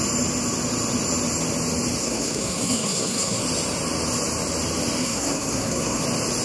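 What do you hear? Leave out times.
Bell 429 helicopter's turbine engines spooling up at start-up: a steady loud turbine rush.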